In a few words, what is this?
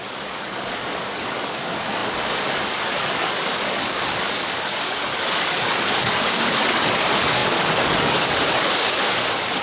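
rushing noise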